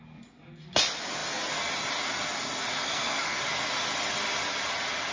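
Oxy-acetylene torch being lit: a sharp pop of ignition about half a second in, then the steady loud hiss of the burning flame.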